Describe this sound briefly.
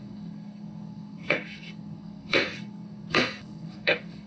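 Kitchen knife cutting pineapple on a wooden cutting board.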